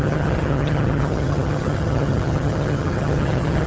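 Steady engine drone and road noise from a vehicle travelling along a paved road, heard from on board.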